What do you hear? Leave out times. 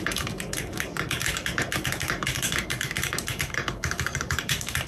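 Steady typing on a Tofu 65 mechanical keyboard fitted with double-shot PBT keycaps and stabilisers greased with dielectric grease.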